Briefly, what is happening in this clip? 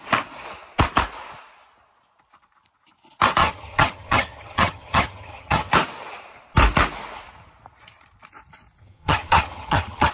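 Pistol shots fired rapidly, many in quick pairs, in strings of about thirty shots broken by short pauses, as a competitor runs a practical-pistol stage.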